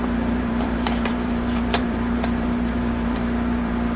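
A few light clicks and taps of small items being handled, the sharpest about two seconds in, over a steady low electrical hum.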